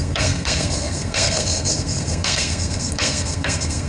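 Chalk writing on a blackboard: faint taps and scrapes of the chalk, about six short clicks spread over a few seconds.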